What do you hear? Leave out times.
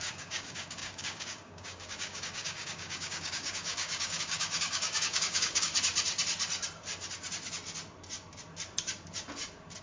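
Metal spoon scraping powdered sugar through a stainless-steel fine-mesh sieve in rapid rubbing strokes.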